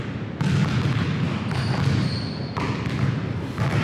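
Basketballs bouncing on a hardwood gym floor over a steady rushing background noise that changes abruptly a couple of times.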